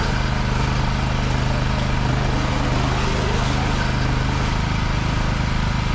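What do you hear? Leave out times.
Engine running steadily while a Tube-Line inline bale wrapper wraps a round haylage bale in plastic film, its hoop turning around the bale.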